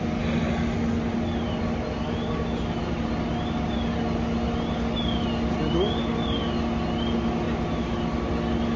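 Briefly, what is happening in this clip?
Steady low rumble of idling fire apparatus diesel engines at a working fire.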